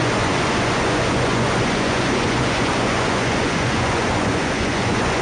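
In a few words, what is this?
model airplane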